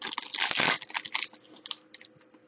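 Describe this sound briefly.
Foil trading-card pack wrapper being torn open and crinkled by hand.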